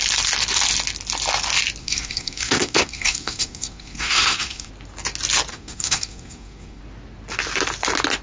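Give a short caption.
Plastic lollipop wrappers being peeled and torn open by hand: irregular crinkling and crackling.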